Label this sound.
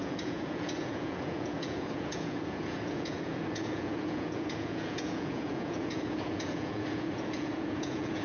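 folder-gluer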